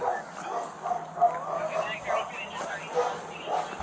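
A dog barking and yipping in a series of short barks, the loudest about one and a half seconds in.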